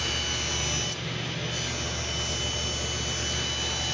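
Table saw running and ripping quarter-inch plywood into strips: a steady high tone over a low hum with a hiss of cutting. The hiss drops away briefly about a second in.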